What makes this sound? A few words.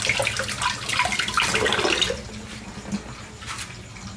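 running water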